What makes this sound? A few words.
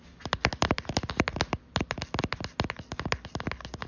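tapping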